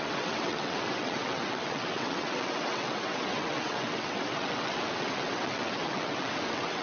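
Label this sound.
waterfall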